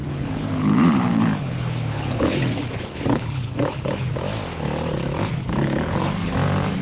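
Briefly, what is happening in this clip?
Enduro dirt bike engines revving, their pitch rising and falling again and again as the bikes accelerate past.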